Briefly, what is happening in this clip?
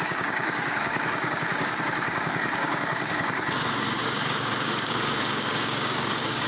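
Engine-driven sugarcane juice crusher running steadily, its belt and large flywheel turning the rollers.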